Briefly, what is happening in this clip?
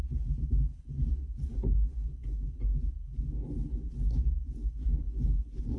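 Raw ground meat and egg mixture being stirred and folded with a plastic spoon in a glass bowl: continuous low squishing and thudding strokes.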